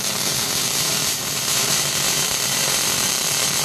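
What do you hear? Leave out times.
MIG welder arc crackling steadily while running seam welds on steel plates, in three runs.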